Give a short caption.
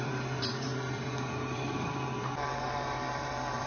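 Robot vacuum-mop cleaner running across a hard floor: a steady motor hum and whirr from its suction fan and brushes, with a few light clicks.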